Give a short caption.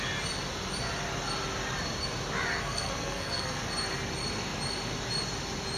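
Steady outdoor background noise with a low rumble.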